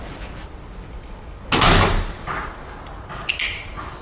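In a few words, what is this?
door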